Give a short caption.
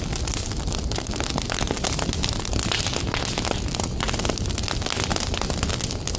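Wood log fire in a fireplace crackling: irregular sharp pops and snaps over a soft hiss, with a few louder pops standing out.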